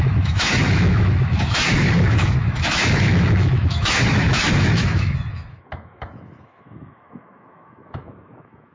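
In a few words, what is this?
anti-aircraft gun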